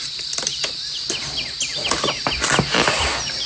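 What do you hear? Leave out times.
Paper stickers being picked from a tin, peeled off their backing and pressed onto a paper craft.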